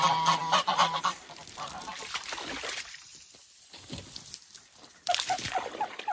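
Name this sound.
goose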